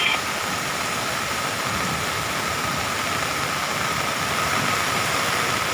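Floodwater rushing through the opened gates of a concrete dam: a steady, loud, unbroken rush of water.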